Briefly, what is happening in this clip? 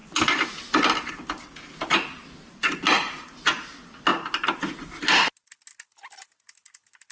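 Irregular metallic clicks and taps as a steel brake line's fitting is handled and threaded into the brake hose end by hand, with a rag held underneath.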